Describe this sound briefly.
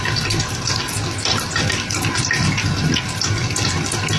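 A cat lapping water from a thin stream running from a bathroom tap: many faint, irregular wet ticks over a soft trickle.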